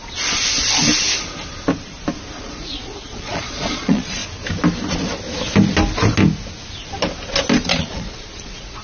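Transmission-hydraulic oil being poured from a plastic jerry can into a tractor's filler: a short hiss about half a second in, then irregular hollow glugs and knocks from the can, thickest between about four and eight seconds in.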